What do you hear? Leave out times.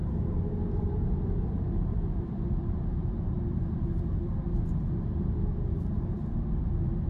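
Film soundtrack of a steady low rumble, like distant traffic, with a few held tones and scattered sharp clicks over it.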